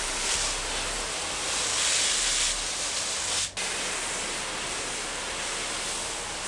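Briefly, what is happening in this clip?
Pistol-grip garden hose spray nozzle spraying water onto a soaked hanging rug: a steady hiss of spray striking the wet pile.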